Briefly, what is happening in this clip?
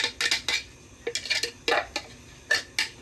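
A knife scraping and tapping chopped masala out of a plastic chopper bowl into a stainless steel pot: many quick, irregular clinks and knocks in clusters, with a short pause before a last burst.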